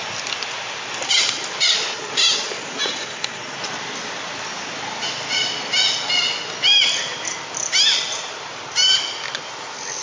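Infant macaque calling: a string of short, high-pitched calls, each rising and then falling in pitch. About three come around one and a half seconds in, and more follow in a closer run from about halfway.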